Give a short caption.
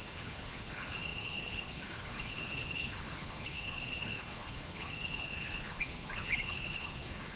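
Steady high-pitched drone of a chorus of crickets and cicadas.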